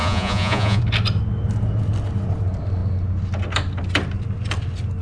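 DeWalt cordless drill running as it backs out a Phillips screw from a sensor bracket on a plastic grille, stopping about half a second in. A few sharp clicks and knocks of the bit and plastic parts follow over a steady low hum.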